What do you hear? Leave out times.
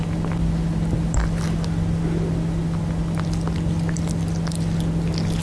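Devon Rex cat chewing tough raw duck gizzard held in a hand, with wet clicking and crunching bites in spells and quieter gaps between; the gizzard is hard for the cat to chew through. A steady low hum runs underneath.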